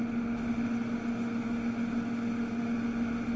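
Steady electrical hum with an even hiss underneath: the background noise of the studio microphone and equipment.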